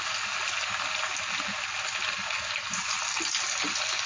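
Chegodi dough rings deep-frying in hot oil in a kadai, a freshly added batch: steady sizzling and bubbling, with a few sharper crackles about three seconds in.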